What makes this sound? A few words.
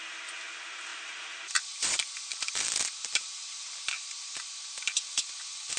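cordless drill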